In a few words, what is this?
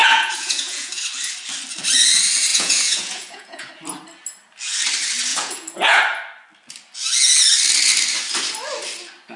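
dog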